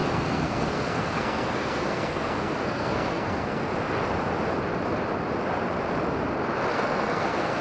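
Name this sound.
wind noise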